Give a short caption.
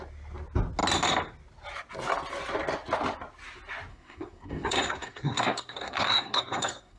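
A small hammer tapping a wood chisel into a wooden board, in irregular knocks and metallic clinks, mixed with the clatter of tools being set down and moved about.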